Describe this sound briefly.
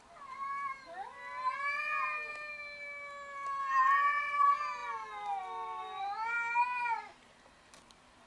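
Cats caterwauling: long, drawn-out, wavering yowls that rise and fall in pitch, in three bouts with short pauses between, the voices at times overlapping. The uploader takes it for a mating serenade.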